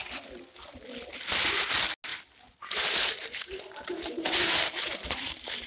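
Plastic sack liner and woven polypropylene grain sack rustling and crinkling in bursts as hands fold the sack's mouth closed.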